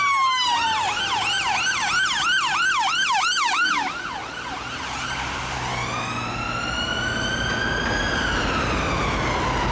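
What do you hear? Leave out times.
UK ambulance sirens from a London Ambulance Service Mercedes Sprinter ambulance and Skoda Octavia rapid response car, switching between a fast yelp and a slower rising-and-falling wail over the rumble of traffic.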